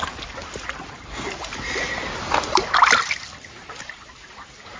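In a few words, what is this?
water splash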